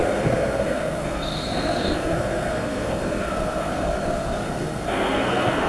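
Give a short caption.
Football stadium crowd chanting in unison.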